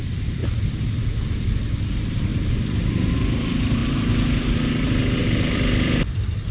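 Golf cart running, a hum and hiss building from about two seconds in over a steady low rumble, cutting off abruptly near the end.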